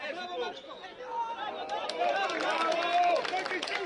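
Several people at a youth football match shouting and chattering at once, with no single clear voice. The voices grow louder about halfway through, with one loud call near the end.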